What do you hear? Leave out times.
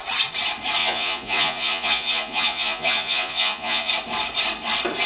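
Hand hacksaw cutting through a rusty iron axe head held in a vise, in steady rapid back-and-forth strokes of metal rasping on metal.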